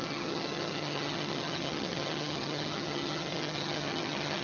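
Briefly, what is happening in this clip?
Embraer E-Jet regional airliner's twin turbofan engines running as it rolls along the runway: a loud, steady rush with a thin high whine on top.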